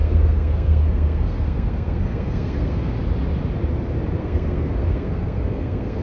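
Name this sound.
train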